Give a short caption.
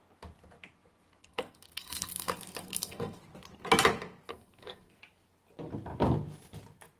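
Flat screwdriver prying the aluminium cover off a car engine control unit: irregular metallic scrapes, clicks and knocks as the lid is worked loose and opened.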